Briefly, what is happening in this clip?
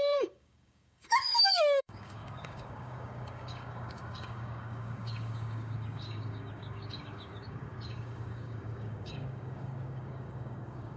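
Yellow Labrador retriever vocalizing.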